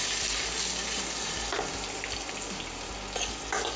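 Oil sizzling steadily in a stainless steel kadai as halved boiled eggs fry with freshly added chilli powder and turmeric. The pan is being stirred, with sharp clicks of the utensil against the steel, once about two seconds in and a few times near the end.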